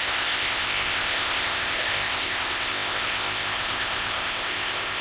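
Cooling fans running steadily: an even whooshing hiss, with a low hum underneath.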